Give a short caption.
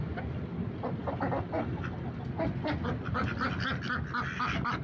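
Domestic ducks quacking in a long, rapid run of repeated quacks.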